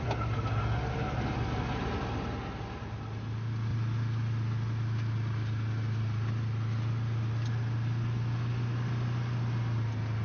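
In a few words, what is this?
ATV engine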